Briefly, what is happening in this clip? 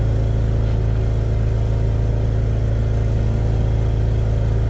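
Drain jetter's engine running steadily at a constant pitch while it pumps water through the jetting hose into a blocked drain.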